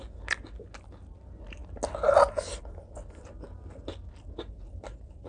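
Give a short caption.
Close-miked eating sounds: a person biting and chewing crunchy food, green vegetable stems and fried fish, as a steady stream of crisp crackling crunches and wet chewing clicks.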